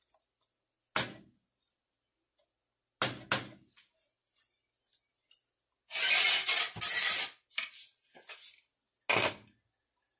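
Metal cooking utensils clanking against a curry pot: single knocks about one and three seconds in, a longer, louder clatter around six seconds in, and a steel lid set down onto the pot with a clank about nine seconds in.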